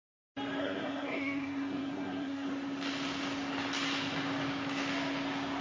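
The audio cuts out completely for about a second, then a steady mechanical hum with one constant low tone goes on under a rushing noise.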